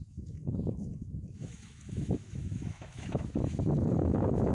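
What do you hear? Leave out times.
A herd of Kankrej cattle walking and grazing through dry scrub, heard under uneven rumbling gusts of wind on the microphone.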